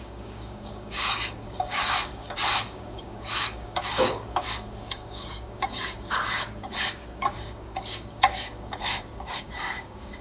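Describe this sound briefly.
Pastry brush stroking butter onto the inside of a metal loaf pan: a long run of short, soft rubbing strokes.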